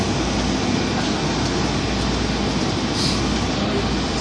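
Steady running noise heard inside a WMATA Metro Breda rehab railcar under way: a constant rumble of wheels on rail and running gear, with a brief faint hiss about three seconds in.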